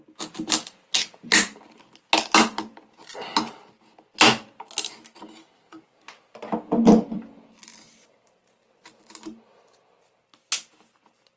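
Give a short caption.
Wooden block splitting along the grain as a pocket knife blade is wedged in and levered: a run of sharp cracks and pops.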